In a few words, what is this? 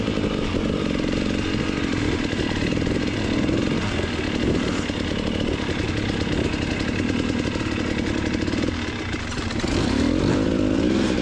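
motorcycle engine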